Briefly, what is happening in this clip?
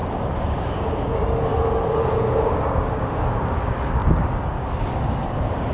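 Steady outdoor background noise with a low rumble: road traffic and wind on the microphone.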